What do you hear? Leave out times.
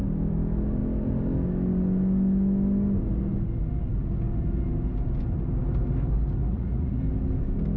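Volkswagen Golf 7.5 GTI TCR's 2.0-litre turbocharged four-cylinder engine, heard from inside the car at racing speed.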